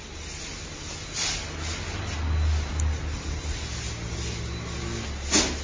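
Low, steady hum of a running bakery dough mixer, with a few short sharp knocks, the loudest about five seconds in.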